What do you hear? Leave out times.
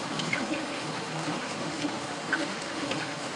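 Water trickling and splashing in an aquarium sump, a continuous wash of small drips and splashes with a steady hum underneath.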